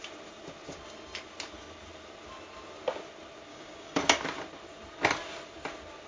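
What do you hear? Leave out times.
Metal clinking and knocking as a starter motor is handled and seated into a Suzuki DRZ400 engine's crankcase: scattered light clicks.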